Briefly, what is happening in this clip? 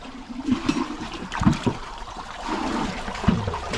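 Water splashing and sloshing in an irregular run of splashes over a steady wash of moving water.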